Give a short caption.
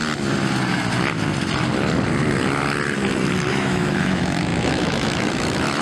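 Several motocross dirt bike engines revving hard, pitch rising and falling again and again as they accelerate and shift around the track.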